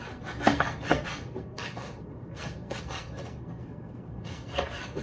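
Knife drawn through the slot of a Pampered Chef Close & Cut plastic slicing lid, cutting grape tomatoes held under it: a series of short, irregular scraping strokes.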